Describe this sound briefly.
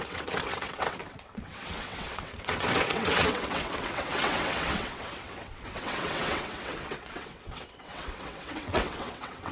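Dry dog food being handled.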